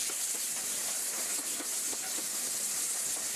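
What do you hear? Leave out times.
GWR King class 4-6-0 steam locomotive 6023 King Edward II running, heard from right behind it: a steady loud hiss of steam and rushing air over wheel and rail noise.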